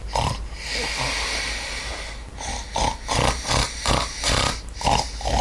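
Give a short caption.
A man's mock snoring.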